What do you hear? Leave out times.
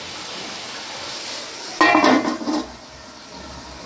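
Metal spatula scraping mutton in sizzling oil on a tawa.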